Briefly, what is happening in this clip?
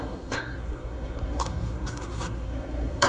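Metal spatula scraping and tapping on the steel top of a Blackstone tabletop griddle while spreading butter: a string of sharp, irregular clinks and scrapes.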